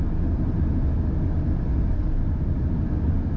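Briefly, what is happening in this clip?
Steady low rumble of a car driving at road speed: tyre and engine noise.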